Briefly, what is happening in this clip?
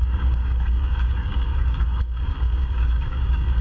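Steady low wind rumble on an action camera's microphone while cycling, over the noise of passing road and highway traffic. Scattered sharp clicks and knocks from bumps in the path.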